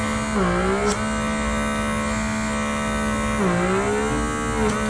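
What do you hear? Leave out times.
Handheld blackhead vacuum's small electric suction motor running with a steady whirring hum.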